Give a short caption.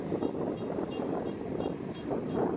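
Kubota DC-105X combine harvester's diesel engine running steadily as the machine crawls on its rubber tracks.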